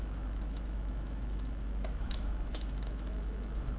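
Irregular light clicks of a computer mouse and keyboard, several a second with two louder ones a little past the middle, made while sampling and dabbing with Photoshop's Clone Stamp tool. A steady low electrical hum runs underneath.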